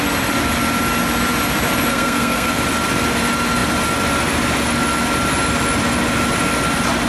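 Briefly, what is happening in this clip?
Squash harvester running, a loud, steady machinery drone from its drive and conveyors.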